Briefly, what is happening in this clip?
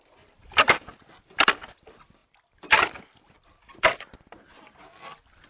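Water splashing with a string of sharp, irregular knocks and slaps, about ten in all, as a stick is jabbed into the stream along the bank to scare fish out of their holes.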